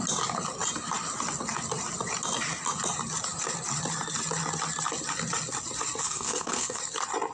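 Wire whisk beating runny batter in a stainless steel bowl: quick clicking and scraping of the metal wires against the bowl, which stops near the end.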